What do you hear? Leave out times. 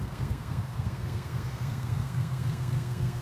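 2014 Ford Mustang's 3.7-litre V6 idling, with the uneven, loping idle that a ghost cam tune is made to give. It sounds through long-tube headers, an H-pipe and a muffler-deleted exhaust.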